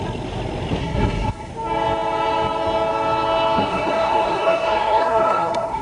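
Train whistle sounding a short blast, then a long steady chord-like blast from about a second in that lasts four to five seconds, over the low rumble of the moving train.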